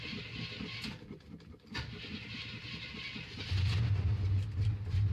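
1977 GMC Sierra Grande's 350 V8 being cranked by the starter after sitting for weeks, catching about three and a half seconds in and settling into a steady idle. The idle is louder than the cranking.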